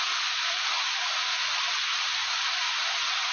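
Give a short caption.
Waterfall: a steady, unbroken hiss of rushing water, mostly high and airy with almost no low rumble.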